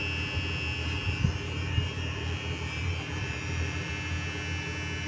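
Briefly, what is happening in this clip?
Handheld electric hair trimmer running with a steady buzz as it trims at the sideburn and along the back of the neck.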